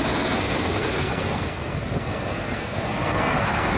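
Boeing 777 jet airliner on landing approach, gear down: a loud, steady engine rumble with the jet's noise spread across all pitches, and wind buffeting the microphone.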